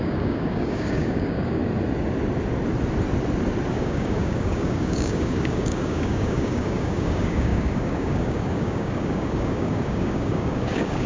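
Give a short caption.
Steady rush of river water spilling over a low dam, with wind buffeting the microphone.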